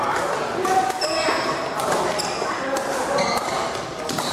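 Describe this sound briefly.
Badminton play in a large hall: repeated racket hits on shuttlecocks and occasional shoe squeaks on the court floor, over continuous chatter of many voices.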